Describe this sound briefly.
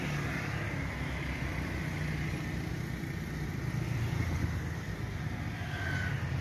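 Airbus A320-232's IAE V2500 jet engines at takeoff thrust during the takeoff roll.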